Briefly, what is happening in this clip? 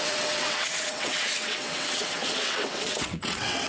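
Shop vacuum running steadily with a faint whine, sucking up dirt.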